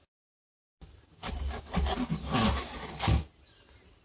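A 3D-printed plastic battery module sliding down four threaded steel rods onto the module beneath it, starting about a second in. The rubbing and clatter of the plastic on the rods ends in one sharp knock near the end as the module seats.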